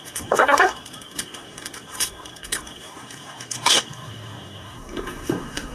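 Small screwdriver working a screw out of a plastic electric-shaver housing: scattered light clicks and scrapes of the metal tip on the screw and plastic, with the sharpest click near four seconds in.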